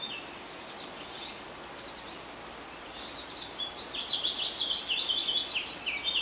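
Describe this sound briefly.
Songbirds singing outdoors.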